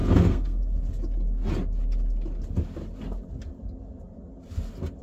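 Hands working in the wiring under a car dashboard: rustling of clothing and cables with a few light knocks and clicks, loudest in the first half second.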